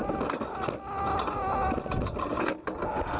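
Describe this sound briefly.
Wind rushing over a GoPro's microphone as a funfair slingshot ball ride swings, with two riders laughing and screaming in wavering high voices.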